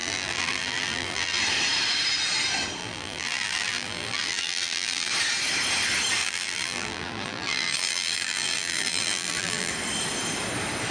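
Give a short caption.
Freight train's double-stack container well cars rolling through a curve, their wheel flanges squealing against the rail in several high, steady tones over the rumble and clatter of the wheels. The squeal drops out briefly a few times and comes back.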